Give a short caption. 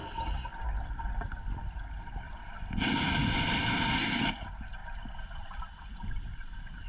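A scuba diver breathing through an open-circuit regulator.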